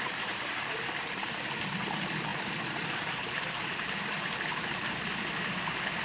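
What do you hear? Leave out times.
Steady running water in a koi pond, a continuous trickling stream.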